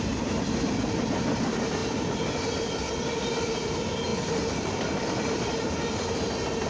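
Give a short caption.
Freight cars of a long mixed freight train (boxcars, covered hoppers and tank cars) rolling past on the main line: a steady rumble of steel wheels on rail that holds even throughout.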